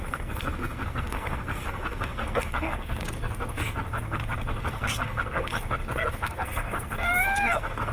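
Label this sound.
dog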